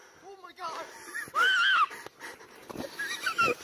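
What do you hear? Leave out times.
Wordless high-pitched human yells.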